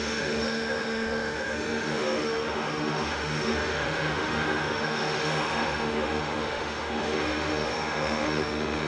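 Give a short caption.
Quest Kodiak 100 amphibian's PT6A turboprop engine and propeller running at taxi power.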